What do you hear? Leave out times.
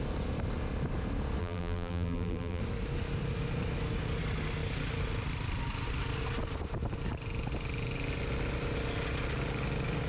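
A motor vehicle's engine running steadily on the move, a continuous drone with a steady hum and rushing noise.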